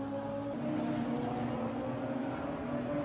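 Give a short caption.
Racing engine of a vehicle lapping a race track.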